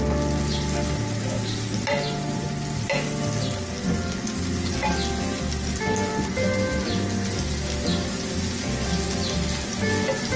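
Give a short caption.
Butter sizzling and bubbling as it melts in a nonstick frying pan.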